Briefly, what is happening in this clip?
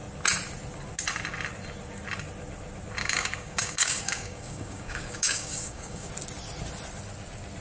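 Metal parts of a Mailtank angle-grinder cut-off stand clinking and knocking as they are handled and fitted, a scatter of sharp clicks over a steady low background hum.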